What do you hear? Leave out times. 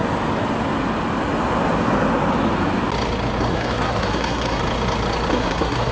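Street traffic noise with a city bus's engine running close by.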